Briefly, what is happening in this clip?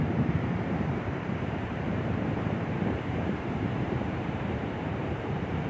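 Wind blowing across the microphone in gusts, over the steady wash of ocean surf breaking on the shore.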